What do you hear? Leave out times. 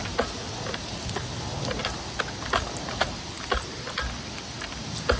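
A cat eating chunks of wet food from a plastic bowl: irregular sharp clicks and smacks of chewing, about ten in all, at uneven gaps.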